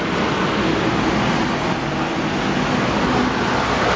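Steady city street traffic noise: a continuous wash of passing vehicles with no sudden events.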